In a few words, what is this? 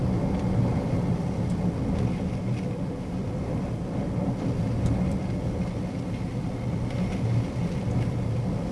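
storm wind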